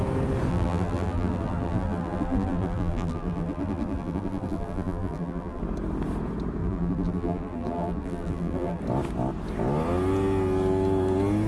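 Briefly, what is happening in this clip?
Small 50cc motorbike engine running on the move, with wind noise.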